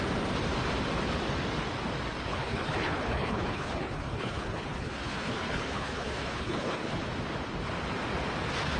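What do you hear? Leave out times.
Small sea waves breaking and washing up on a sandy beach.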